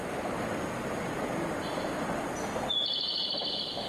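Electric train rolling in on a curve with a steady rumble; about three seconds in its wheels start squealing on the rails with a loud, high, steady tone.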